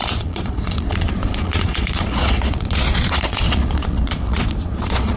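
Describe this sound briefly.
Foil wrapper of a Pokémon trading card booster pack being torn open and crinkled by hand. Irregular crackling, with a few louder rips along the way.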